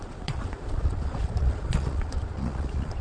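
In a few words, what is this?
footsteps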